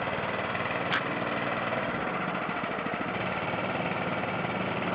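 Small go-kart engine running steadily at low speed, with one sharp click about a second in.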